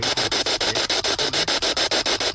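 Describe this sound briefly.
Ghost box (spirit box) radio sweep.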